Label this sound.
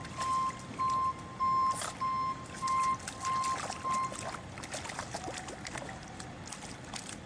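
reversing alarm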